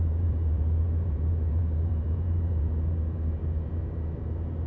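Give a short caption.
Steady cabin noise of a jet airliner in flight, heard inside the cabin: a loud, deep drone of engines and airflow.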